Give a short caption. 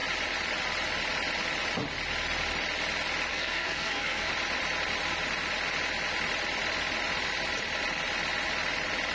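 Sawmill machinery running with a steady mechanical drone.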